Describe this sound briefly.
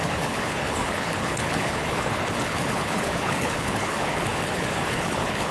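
Steady hiss of rain or sleet falling, with a few scattered sharp drips or ticks.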